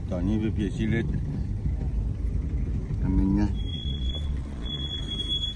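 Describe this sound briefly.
Steady low engine and road rumble inside a car's cabin as it drives slowly over a rough dirt track.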